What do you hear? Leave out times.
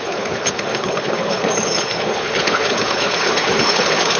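Miniature ride-on railway train running along its track.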